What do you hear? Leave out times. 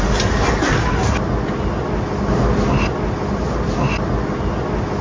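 Brass faucet valve parts being handled on a workbench.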